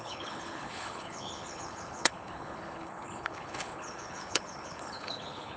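Sharp plastic clicks as a camouflaged trail camera's case is handled and unlatched: two loud clicks and a fainter one between them. A songbird sings three short songs behind them, each a run of quick high notes stepping down in pitch.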